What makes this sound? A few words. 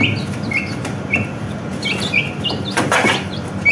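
chick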